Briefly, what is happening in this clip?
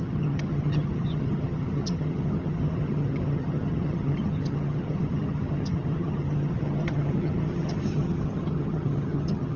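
Steady low rumble of distant traffic, with brief high bird chirps scattered throughout.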